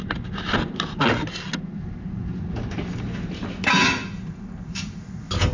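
Knocks and bumps from a camera being handled and set in place, with one louder, longer noise a little past the middle, over a faint steady low hum.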